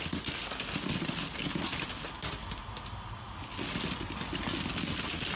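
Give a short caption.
Hollow plastic ball-pit balls clattering and rattling against each other as a Cardigan Welsh Corgi jumps into the pit and digs and pushes through them.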